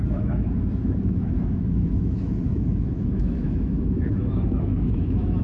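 Ambience of an indoor soccer game: a steady low rumble through a large turf arena, with faint distant shouts and voices of players.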